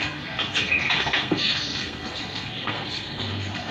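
Scattered light metallic clicks and scrapes of a hand wrench working the seat bolts of a motorcycle, with birds chirping in the background.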